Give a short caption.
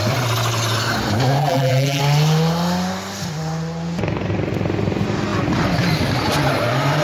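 Rally cars' engines revving hard through a hairpin: the pitch climbs through the gears and drops again on each lift and shift, several times over. Several cars are heard in turn, with abrupt changes between them.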